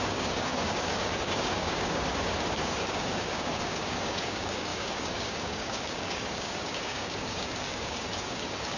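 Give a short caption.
Steady rain, with a few light clicks and rustles in the first part.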